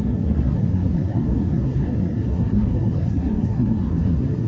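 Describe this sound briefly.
Steady low cabin noise of an Airbus A320 in its climb after takeoff: engine noise and airflow as heard inside the cabin by the wing, even throughout with no changes.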